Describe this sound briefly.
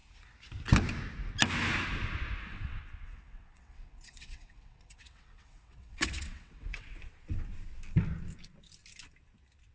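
A truck cab door being opened.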